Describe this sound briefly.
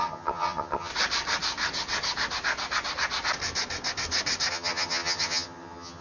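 Hand sanding of the back of a wooden guitar headstock with sandpaper. A few slower, separate strokes come first.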